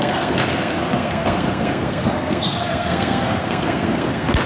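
Ball hockey play on an indoor sport court: sticks and the ball clattering with scattered light knocks, and one loud sharp crack about four and a half seconds in, the loudest sound.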